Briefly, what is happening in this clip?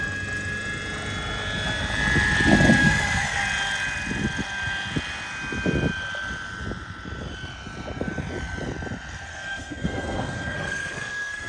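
Radio-controlled 1:6 scale Bo 105 model helicopter in flight.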